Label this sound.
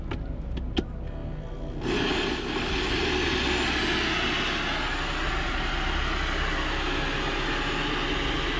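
blender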